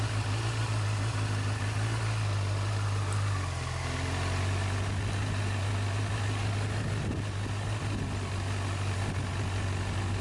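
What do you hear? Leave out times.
Motorcycle engine running steadily at low riding speed, its low hum dropping and rising in pitch a few times as the throttle changes.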